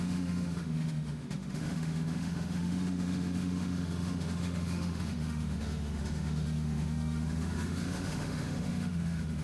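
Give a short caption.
A motor running loudly with a steady low hum.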